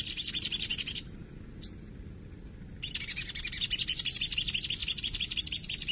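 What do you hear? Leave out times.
A cork rubbed on a drinking glass, giving a fast, shrill, chirping squeak that imitates a trapped bird in distress, used as a bird-trapping lure.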